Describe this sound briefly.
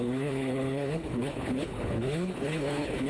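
Dirt bike engine being ridden hard, revving up and dropping back again and again as the throttle is worked and gears change.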